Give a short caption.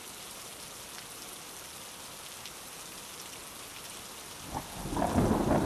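Steady rain with peals of thunder.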